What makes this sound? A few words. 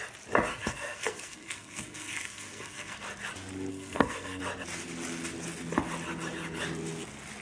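knife cutting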